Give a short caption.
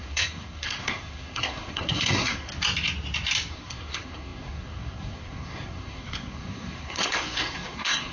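Hand tool working on a motorcycle's primary chain tensioner: irregular sharp metallic clicks and ticks, some in quick little runs.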